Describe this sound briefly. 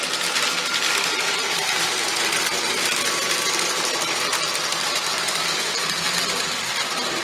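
N gauge model trains running on the layout.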